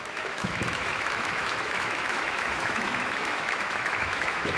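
Audience applauding. The clapping builds within the first half second and then holds steady and dense.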